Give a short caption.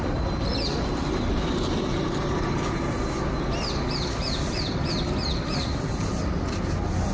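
Steady low street background noise, with a small bird calling over it.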